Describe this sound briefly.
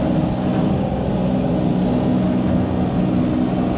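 Mini excavator's diesel engine running steadily under the operator's control.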